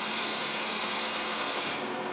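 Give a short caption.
Haas VF-2SS CNC vertical machining center running, a steady mechanical hum and hiss with several steady whining tones.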